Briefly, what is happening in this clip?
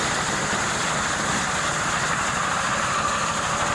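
Motorized corn sheller running steadily, shelling corn ears still in their husks.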